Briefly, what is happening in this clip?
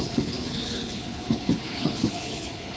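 ICE 3 high-speed electric trains rolling slowly along the platform, their wheels clacking over rail joints in quick pairs and clusters again and again, over a steady rumble and whine.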